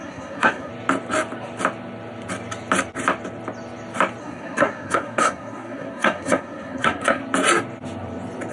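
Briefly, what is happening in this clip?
Kitchen knife cutting fresh strawberries on a plastic cutting board.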